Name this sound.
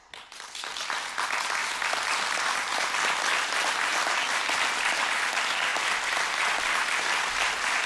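audience applause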